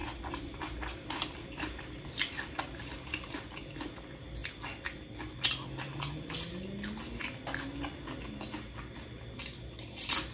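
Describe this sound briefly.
Close-miked eating of loaded tortilla-chip nachos: irregular sharp crunches of chips being bitten, with chewing between them.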